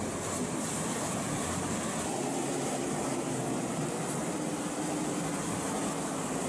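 A Toyota four-wheel drive fording a shallow rocky creek: its engine running with a steady hum under the rush and splash of water thrown up by its wheels.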